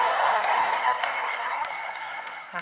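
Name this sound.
applause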